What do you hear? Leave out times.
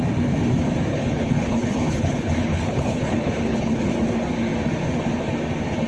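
Express train passing close by at speed.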